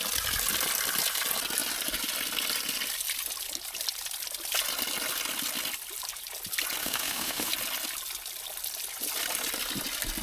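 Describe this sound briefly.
Water pouring steadily from a bamboo pipe and splashing onto wet ground and rocks, a continuous gush that drops away briefly a few times.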